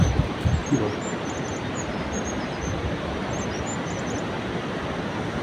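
Steady rushing of a river over a rocky bed, with short high bird chirps and quick trills over it.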